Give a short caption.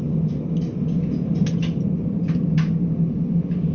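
Steady low machine hum throughout, with scattered light metallic clicks as brake shoe parts and small springs are handled.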